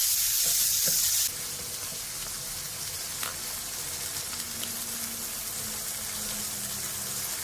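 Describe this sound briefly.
Prawns in onion-tomato masala sizzling in a frying pan while being stirred with a wooden spatula, with a few light knocks of the spatula.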